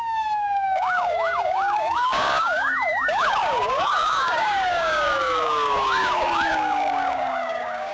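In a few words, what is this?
siren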